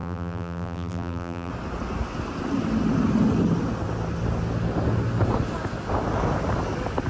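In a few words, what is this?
vehicle engine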